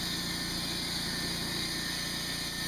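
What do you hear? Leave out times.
Engine of a TimberGriz portable band sawmill running steadily as its band blade saws through red cedar.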